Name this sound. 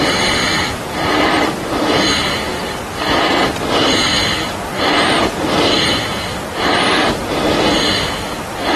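breathing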